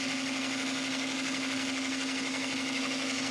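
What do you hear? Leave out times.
A 5 hp belt-driven piston air compressor running steadily, its electric motor and pump giving a fast, even chugging over a steady hum. It is pumping up the receiver tank.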